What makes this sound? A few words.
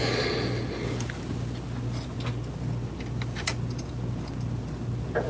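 metal pin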